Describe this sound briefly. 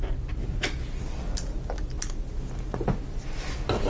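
LEGO bricks and parts clicking and tapping faintly as they are handled and pressed together: about ten sharp little clicks.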